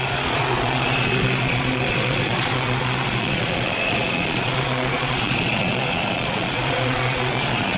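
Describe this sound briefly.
Shark upright vacuum cleaner running over carpet: a steady motor hum under a hiss of suction, its pitch shifting as it is worked along.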